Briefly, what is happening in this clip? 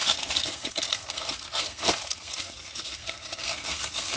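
Aluminium foil crinkling as it is wrapped and squeezed tightly around a packed block of cornstarch, with a few short pauses in the handling.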